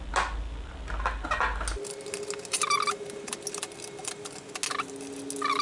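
Craft knife cutting a channel into a foam RC wing, the foam squeaking against the blade in several short squeaks in the second half, with a few light clicks before.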